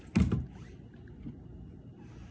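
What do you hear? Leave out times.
Liquid poured from a measuring cup into a pan of fish and vegetables in several short pours, with two sharp knocks.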